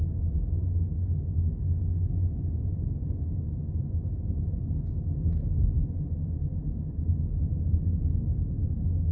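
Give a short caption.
Low, steady rumble of a car's engine and tyres heard from inside the cabin while driving slowly.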